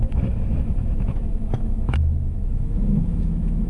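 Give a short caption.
Car driving.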